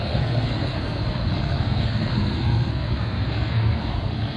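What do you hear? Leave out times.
Double-stack intermodal container train rolling past at trackside: a steady, loud rumble of steel wheels on the rails under the well cars.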